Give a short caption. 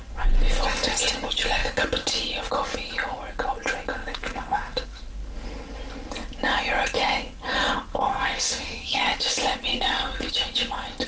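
A woman whispering in short phrases.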